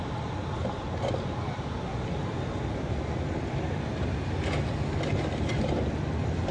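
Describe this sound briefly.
Cars driving past on a wet street, their tyres hissing on the wet pavement.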